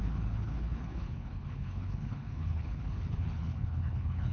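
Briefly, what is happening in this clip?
Steady low rumble of a motor vehicle engine running nearby.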